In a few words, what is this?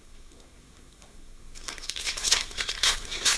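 card pack wrapper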